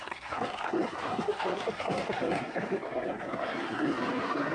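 Water splashing and churning as a person plunges into a bathing pond. It starts suddenly, and the busy splashing eases into a steadier wash after about three seconds.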